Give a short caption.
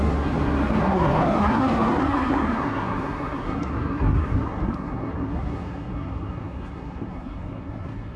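Road traffic: vehicles passing close by.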